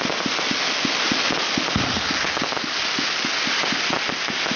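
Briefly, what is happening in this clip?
Fireworks display: a dense, continuous run of rapid sharp pops from crackling effects.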